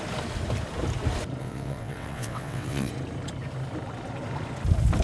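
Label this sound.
boat engine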